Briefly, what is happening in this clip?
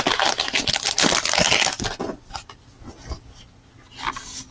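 O-Pee-Chee cardboard hockey cards being flipped by hand from one stack to another, each card sliding and flicking against the next in quiet rustles.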